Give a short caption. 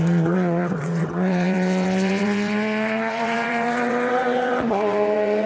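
Rally cars driven hard past the roadside one after another, engines revving high and dropping through gear changes and braking.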